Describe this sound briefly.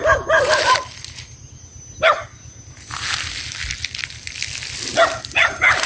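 Dogs whining and yipping in three short bouts of high, wavering calls.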